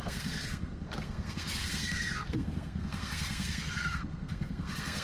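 A small fishing boat's engine running steadily at low revs, a constant low rumble, with a few short rushes of hiss over it.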